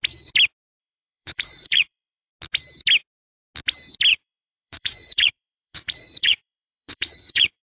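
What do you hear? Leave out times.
Looped bird-lure recording of the prenjak atas (ciblek klawu) call.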